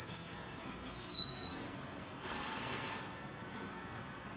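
NJ Transit multilevel train squealing with several high-pitched tones as it creeps to a stop, the squeal dying away about one and a half seconds in. A short hiss of air follows about a second later, over a low steady rumble.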